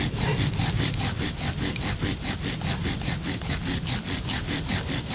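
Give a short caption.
Bow drill friction fire-lighting: a wooden spindle spun by a paracord bow grinds against a notched wooden hearth board, rasping in a quick, steady rhythm with every back-and-forth stroke. Smoke rising from the notch shows the spindle is grinding out hot dust to form an ember.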